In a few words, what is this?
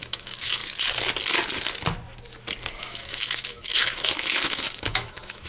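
card pack wrapper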